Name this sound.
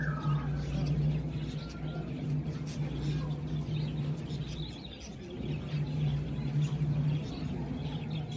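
handling noise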